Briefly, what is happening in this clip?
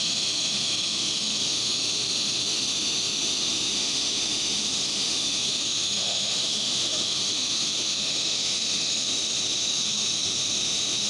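Handheld hot-air plastic welding gun blowing a steady hiss of hot air through its speed-welding nozzle as PP filler rod is fed in and melted into the seam.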